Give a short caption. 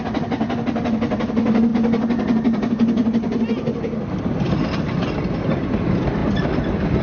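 Narrow-gauge steam locomotive and its train running past close by, loud with fast rhythmic clatter.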